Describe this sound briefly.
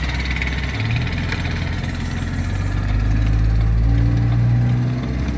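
Car engine and road noise heard from inside the cabin while driving at about 40 mph, a steady low rumble.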